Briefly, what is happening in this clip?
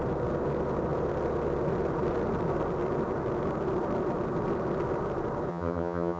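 Car engine and tyre-on-road noise heard from inside the cabin of a moving car, a steady drone with a hum in it.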